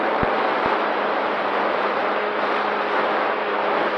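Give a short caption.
FPV quadcopter's motors and propellers running steadily, heard from its onboard camera as a whine under rushing air.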